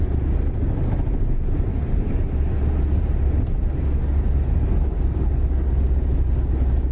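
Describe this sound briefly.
Steady low rumble of road noise inside the cabin of a 2005 Saturn Ion on the move: tyres, wind and the 2.2-litre four-cylinder engine running at road speed.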